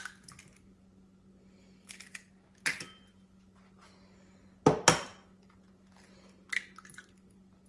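Raw eggs being tapped and cracked open one after another over a stainless steel mixing bowl: a handful of short sharp cracks and clicks spread out, the loudest about four and a half seconds in.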